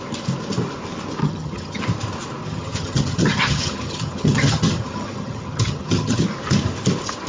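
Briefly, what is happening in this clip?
A Chihuahua and a Maltese play-fighting: scattered small-dog growls and whimpers mixed with scuffling and paws hitting a wooden floor, coming irregularly in short snatches.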